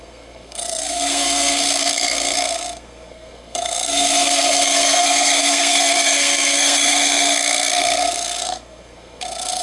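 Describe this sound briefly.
Wood lathe motor coming up to speed with a low hum.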